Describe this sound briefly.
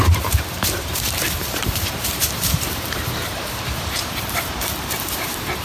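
Dogs moving about close by on grass.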